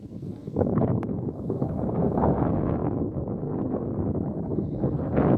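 Wind buffeting the microphone, a loud, uneven rumble, with rustling of dry grass.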